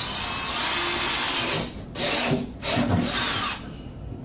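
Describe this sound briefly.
Cordless drill with a 7/16-inch twist bit boring a hole through a moulded plastic panel. It runs in several bursts with short stops, and the last run spins up with a rising whine.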